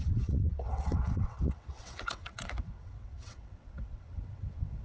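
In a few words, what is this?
air rifle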